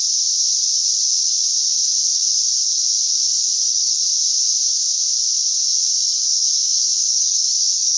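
Chorus of Brood X periodical cicadas (Magicicada), a steady high-pitched drone that holds unbroken throughout.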